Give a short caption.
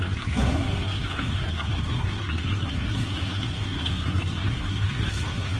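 Steady rumble and hiss of a commercial gas wok range, with sauce simmering and bubbling in the woks. An occasional sharp clank of metal.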